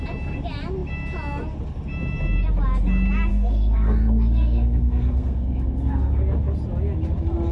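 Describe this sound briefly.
Alexander Dennis Enviro500 MMC double-decker bus heard from inside, its engine and transmission pulling under load.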